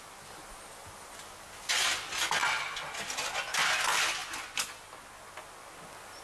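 Metal pots and dishes clattering, in two short bursts of knocks and clinks about one and a half and three and a half seconds in, with a last knock soon after.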